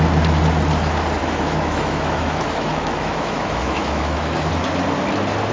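Steady rain falling, an even hiss with scattered light drips and ticks through it.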